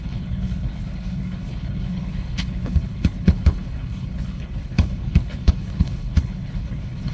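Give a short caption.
Steady low rumble of a semi-truck's diesel engine running, heard inside the sleeper cab.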